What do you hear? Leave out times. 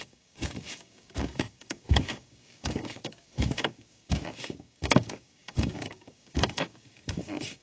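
A man walking barefoot across a creaky rug.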